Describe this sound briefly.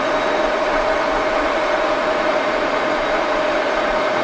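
1941 Axelson engine lathe running steadily while a round nose tool takes a cut on a workpiece held between collet and live center. A steady whine sits over a constant mechanical hum.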